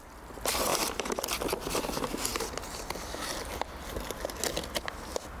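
Trowel scraping and scooping calcium aluminate cement powder out of its bag and tipping it into a plastic bucket of water: a dense run of scrapes and small crackles.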